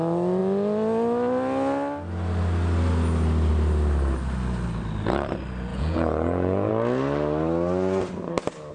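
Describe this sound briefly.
Sports car engines accelerating and revving as cars drive past, the pitch climbing and dropping several times.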